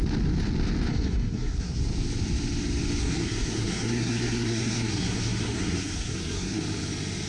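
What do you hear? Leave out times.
Four-wheel-drive's engine working hard under load as it climbs a steep soft-sand dune, heard from inside the cabin, with a loud rushing noise over the engine.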